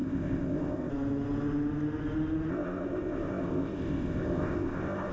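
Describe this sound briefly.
Motorcycle engine running under way, its pitch rising slowly as the bike accelerates, over steady road and wind noise.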